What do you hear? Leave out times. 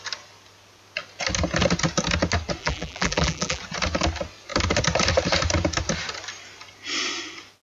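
Typing on a computer keyboard.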